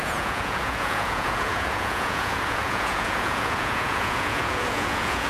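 Steady road traffic noise: a continuous, even rushing with no distinct passing vehicle or other event standing out.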